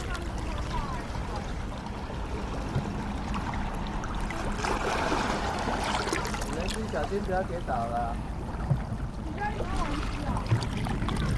Ruifang, New Taipei City - Beach playing in the water
Ruifang District, New Taipei City, Taiwan, 12 July 2012